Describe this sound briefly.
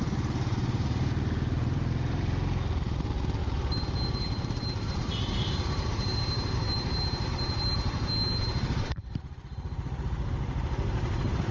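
Royal Enfield single-cylinder motorcycle engine and exhaust running under way as the bike pulls off and rides along.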